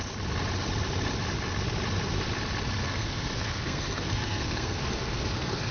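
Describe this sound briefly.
A compact tractor's engine running under a steady, even rushing noise while an almond cart is unloaded.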